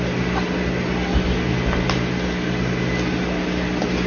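Steady low hum of an appliance or mains electricity, with a few faint clicks and taps over it.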